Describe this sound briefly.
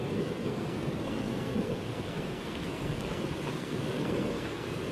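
Heavy rain falling steadily with rolling thunder. The rumbles swell and fade several times.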